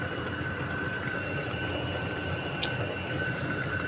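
Jackfruit in coconut milk simmering in a stainless steel pot, a steady bubbling hiss, with a steady high whine underneath and one short tick about three seconds in.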